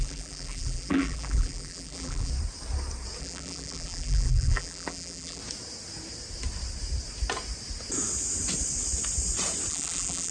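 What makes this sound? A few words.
insects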